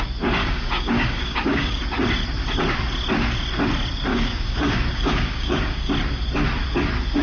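Toy battery-powered steam locomotive pulling wagons along a plastic track: a steady rhythmic chugging, about three beats a second, over the hum of its small motor.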